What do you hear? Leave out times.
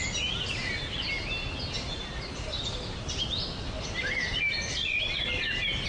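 Small songbirds chirping and twittering faintly, in spells of quick, high notes with quieter stretches between.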